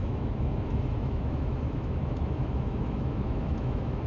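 Steady low rumble of a moving car's road and engine noise, heard from inside the cabin.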